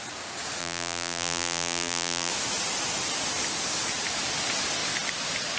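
Steady rush of a small waterfall cascading over rocks, growing louder over the first second or so and then holding steady.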